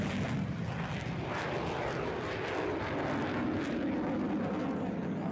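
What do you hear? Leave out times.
A USAF Thunderbirds F-16 Fighting Falcon jet passing low, loud jet engine noise.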